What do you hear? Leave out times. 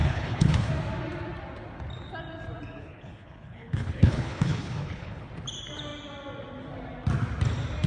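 Volleyballs smacking off players' forearms and hands and bouncing on a hardwood gym floor: several sharp hits, each ringing on in the large hall's echo, with indistinct voices between them.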